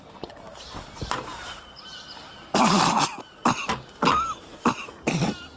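A man coughing and clearing his throat in a run of harsh fits that starts about two and a half seconds in. Before that there is a single sharp clink.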